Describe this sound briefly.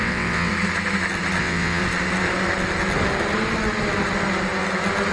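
An octocopter's eight electric motors and propellers buzzing steadily, heard from a camera mounted on its frame, with their pitches wobbling slightly as the motor speeds adjust.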